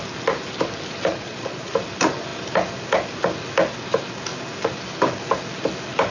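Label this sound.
meat chopper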